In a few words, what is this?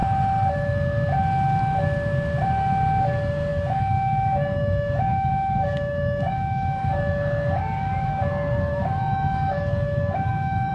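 crossing alarm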